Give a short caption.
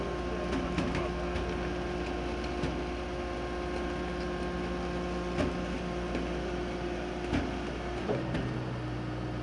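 DESEC TL 70 track-laying machine running steadily as it moves along on its crawlers.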